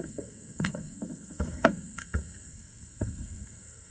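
Footsteps on wooden deck boards: a series of soft, uneven thumps and knocks, the loudest about two seconds in.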